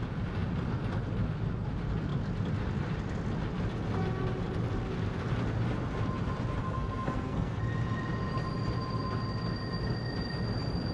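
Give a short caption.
Narrow-gauge Kurobe Gorge Railway train running, heard from an open-air passenger car: a steady low rumble of wheels on the rails.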